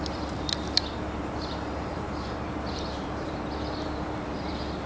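City street ambience: a steady background hum and noise, with faint high chirps of small birds repeating through it and a few sharp clicks about a second in.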